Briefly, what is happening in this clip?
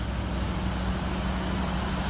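1977 Ford Bronco's 302 V8 idling steadily just after a cold start.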